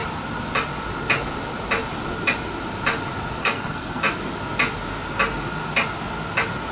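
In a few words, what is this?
ticking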